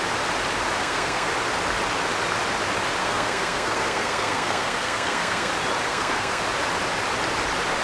Sony PCM D100 with built-in mics